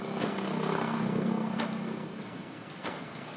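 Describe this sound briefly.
A motor vehicle engine running steadily in the background, with scattered sharp clicks and knocks.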